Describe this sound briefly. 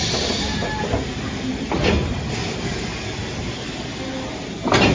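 BR Standard Class 9F 2-10-0 steam locomotive No. 92214 running slowly alongside a platform, with two spells of steam hissing and several sharp metallic clanks spread through it.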